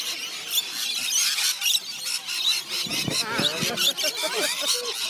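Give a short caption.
A flock of rainbow lorikeets screeching and chattering in a dense, overlapping chorus.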